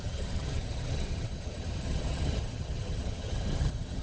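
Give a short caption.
Gale-force wind buffeting the microphone in gusts over a steady hiss of rain.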